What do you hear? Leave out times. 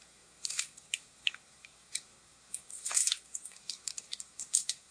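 Clear slime with red eyeshadow and beads worked by hand.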